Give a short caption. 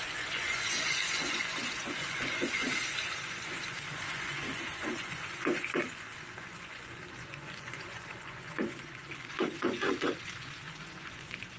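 Fish-roe omelette mixture sizzling in hot cooking oil in a nonstick frying pan.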